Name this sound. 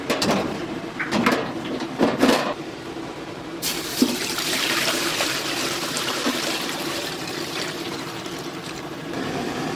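gas burner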